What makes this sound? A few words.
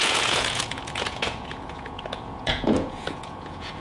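packaging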